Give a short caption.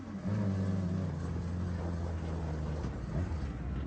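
Motorcycle-engined sand rail's inline-four, heard on board, revving hard and shifting up through the gears several times, with the pitch climbing and dropping at each shift.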